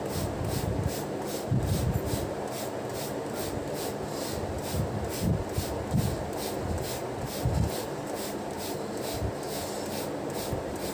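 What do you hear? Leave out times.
Hand trigger spray bottle misting a chocolate sponge cake layer to soak it.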